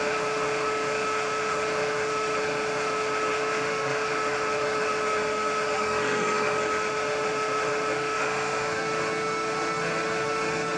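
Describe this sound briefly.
RC helicopter's motor and rotor running steadily in flight, heard from on board.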